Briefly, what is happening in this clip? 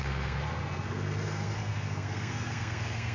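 Road traffic on a highway.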